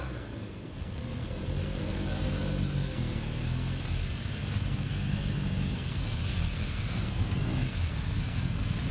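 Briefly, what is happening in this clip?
A column of police motorcycles rides past one after another at low speed, their engines running over a steady traffic rumble.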